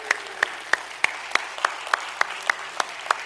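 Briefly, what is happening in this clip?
Hand clapping.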